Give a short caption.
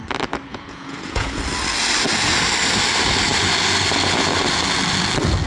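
Fireworks going off.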